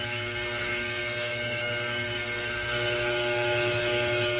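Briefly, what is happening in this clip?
Corded electric hair clipper running with a steady hum as it trims short hair.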